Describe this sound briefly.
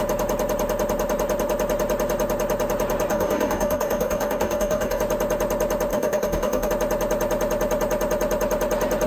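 EUI/EUP cam box on a common rail injector test bench, running at about 600 rpm and driving the unit injector through a fuel-delivery test step. It makes a steady, fast mechanical clatter over a constant tone.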